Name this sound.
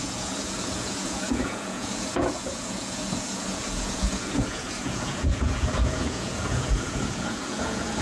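running water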